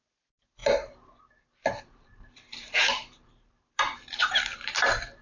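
Kitchen knife cutting through a watermelon's rind and flesh: a few short, separate cutting sounds with silence between them, the longest cluster near the end.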